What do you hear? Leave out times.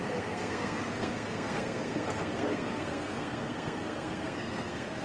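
International Harvester Turbo tractor's engine at full throttle pulling a weight sled, a loud dense roar.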